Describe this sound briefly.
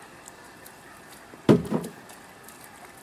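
Cast net being hauled back through pond water.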